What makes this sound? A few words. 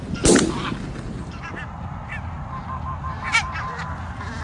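shotgun, geese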